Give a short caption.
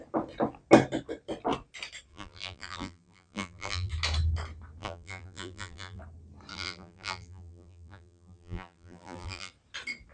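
Light, irregular clicks and taps of a utensil against a small dish, with some scraping, as wasabi powder is stirred with water into a paste.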